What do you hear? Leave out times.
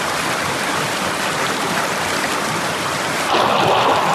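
Shallow stream rushing over rock slabs right by the microphone, a steady watery rush.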